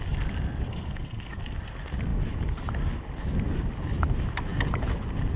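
Wind rumbling on a GoPro action camera's microphone as a mountain bike rolls along a dirt trail, with a few light clicks and rattles from the bike.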